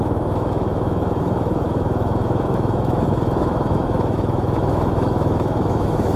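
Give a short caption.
Steady engine and road noise of a vehicle driving through city traffic.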